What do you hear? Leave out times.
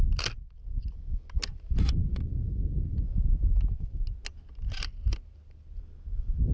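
Wind buffeting the microphone.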